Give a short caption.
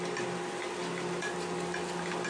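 Chopped onion and red bell pepper sizzling in a frying pan while being stirred, with light spatula scrapes and taps.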